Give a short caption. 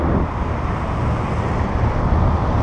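Road traffic heard from a moving bicycle: engines of passing cars and buses running steadily over continuous road noise.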